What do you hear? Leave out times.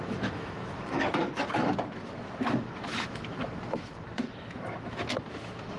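Clicks and knocks of intake parts being handled and pushed back into place on a Mustang engine.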